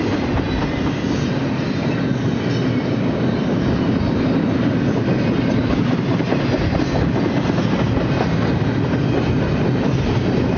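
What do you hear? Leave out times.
BNSF double-stack container train rolling past at speed.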